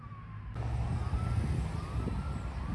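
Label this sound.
siren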